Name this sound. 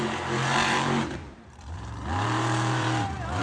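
monster truck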